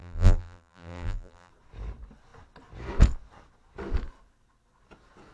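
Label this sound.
thunks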